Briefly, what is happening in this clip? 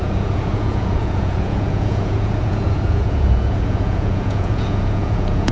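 Steady low engine hum and road noise of a double-decker bus driving, heard from inside on the upper deck.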